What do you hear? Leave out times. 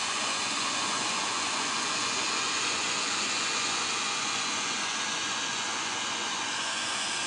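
Electric blower driving air down a pipe into the fire of a homemade forced-air stove: a steady rushing roar of blown air and flame with a faint motor whine.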